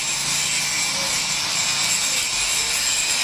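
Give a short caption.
Angle grinder running steadily under load, its disc grinding the inside of a truck rear axle housing's metal bore, a high whine over the grinding noise.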